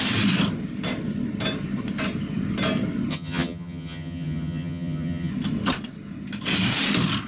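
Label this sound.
knitting machine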